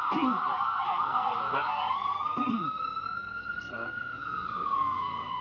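Emergency vehicle siren in a fast yelp, switching about one and a half seconds in to a slow wail that rises and then falls.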